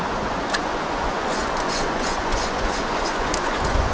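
Steady rushing noise of a river and strong wind, with light rustling ticks from about one and a half seconds in, and wind buffeting the microphone in low rumbles near the end.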